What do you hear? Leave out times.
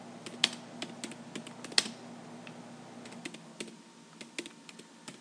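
Typing on a computer keyboard: a run of separate, irregularly spaced key clicks as a short sentence is typed.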